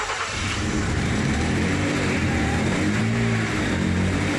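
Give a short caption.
Opel 2.8-litre turbocharged V6 running on its first start after being swapped into the car, revved up and back down a few times.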